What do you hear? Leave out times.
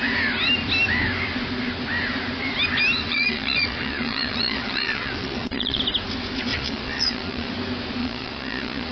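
Several small birds singing together: a busy mix of short chirps, whistled notes and fast trills, over a faint steady low hum.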